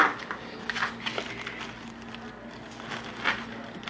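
Plastic carrier bag rustling in a few short crinkles, the loudest just at the start, over a faint steady buzz.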